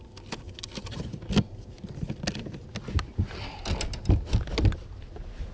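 Fishing tackle being rummaged through in a boat's side storage compartment: a run of clicks, knocks and rustling of packages, with a few heavier thumps about one and a half seconds in and near the end.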